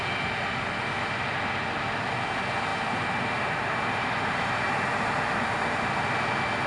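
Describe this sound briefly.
Claas Lexion combine harvester running under load as it cuts barley, its engine and threshing noise carrying a steady high whine and growing steadily louder as the machine comes closer.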